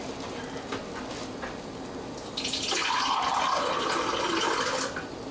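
Water being poured in a stream for about two and a half seconds, starting about two and a half seconds in, its pitch dropping as it goes. A few faint light knocks come before it.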